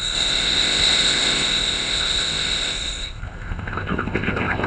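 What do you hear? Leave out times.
Scuba diver breathing through a regulator, heard underwater by the diver's own helmet-less handheld camera.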